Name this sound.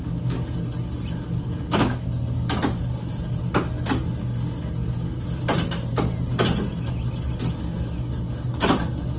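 arcade game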